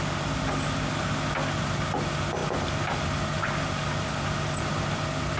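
A handful of short, sharp ticks, clustered from about one and a half to three and a half seconds in, over a steady low hum.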